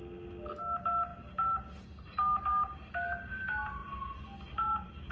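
Telephone dial tone that stops under a second in, then a number keyed in as touch-tone (DTMF) beeps: about ten short two-note beeps at uneven intervals.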